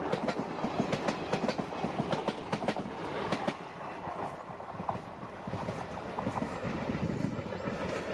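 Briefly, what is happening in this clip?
Passenger train coaches running on the track, wheels clicking rapidly over the rail joints over a steady rumble.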